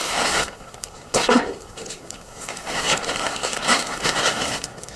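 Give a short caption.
A bag of mesquite wood chunks rustling and crinkling as chunks are pulled out, with four sharp knocks as chunks are dropped onto the hot charcoal briquettes in the smoker's charcoal basket, the third the loudest.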